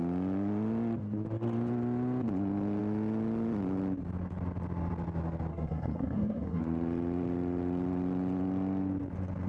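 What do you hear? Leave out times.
BMW R1250 GS Adventure's boxer twin engine ridden hard through the gears.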